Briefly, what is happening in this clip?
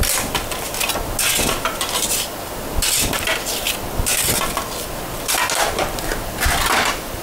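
Small metal hand tools handled on a repair bench, clinking and scraping in about nine irregular short strokes, some with a brief ring, as the work is set up for reballing a chip.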